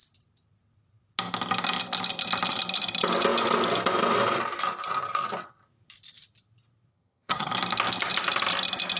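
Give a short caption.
Glass marbles rolling along a wooden track and clattering into a clear plastic toy truck, piling onto the marbles already inside.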